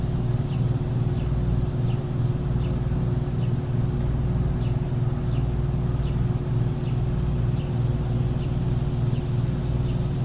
08.31 12:45min. nature, locusts, factory & 6 air conditioners (roland: edirol r-09)
PA, USA